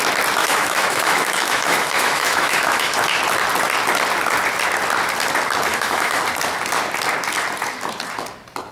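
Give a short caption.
Audience applauding.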